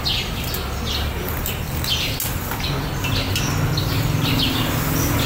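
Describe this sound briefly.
Cats chewing and eating from a plate.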